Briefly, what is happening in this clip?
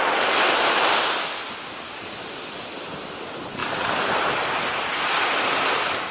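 Small waves breaking and washing up a sandy beach.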